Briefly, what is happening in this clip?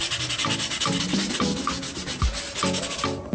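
A crumpled ball of aluminium foil rubbed quickly back and forth along a steel kitchen knife blade.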